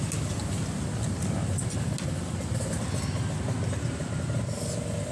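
A steady low engine rumble, with a few faint clinks of spoon and fork against a plate.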